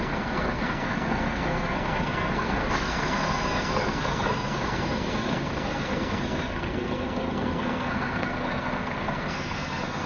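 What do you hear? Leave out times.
DAF XF 95.430 truck's six-cylinder diesel engine idling steadily.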